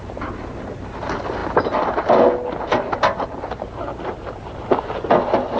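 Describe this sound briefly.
Scattered knocks, scuffs and clatter of people handling gear and moving about.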